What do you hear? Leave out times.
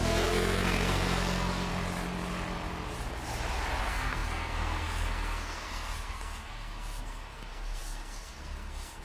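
Road traffic passing on a street.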